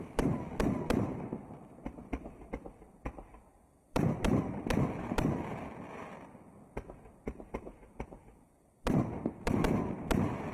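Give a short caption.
A 3-inch, 88-shot firework cake firing.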